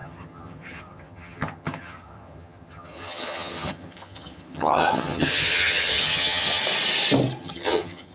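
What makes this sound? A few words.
running water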